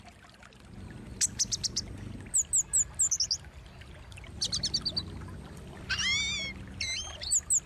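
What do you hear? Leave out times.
Songbirds calling in repeated bursts: sharp high chirps, quick trills and falling whistles.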